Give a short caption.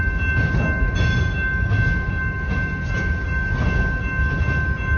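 BNSF manifest freight train's boxcars rolling past, a steady low rumble from the wheels on the rails, with several steady high-pitched tones held over it throughout.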